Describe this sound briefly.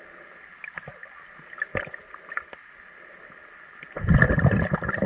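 Muffled underwater sound heard through a waterproof camera case.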